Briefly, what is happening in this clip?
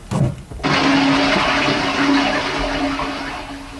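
A newly fitted toilet cistern, fitted as a quiet model, flushing.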